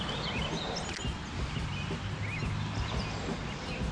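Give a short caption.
Open-air pond ambience.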